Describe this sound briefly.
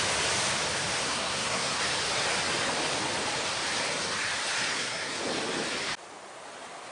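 Jet airliner noise, a rushing roar under surf and wind on the microphone.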